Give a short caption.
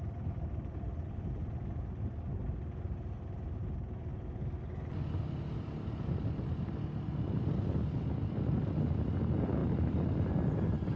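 A motor vehicle travelling along a road.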